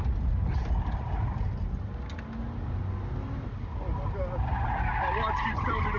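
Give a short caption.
A Ford Crown Victoria police car driven hard, heard from inside the cabin: the engine and road rumble run throughout.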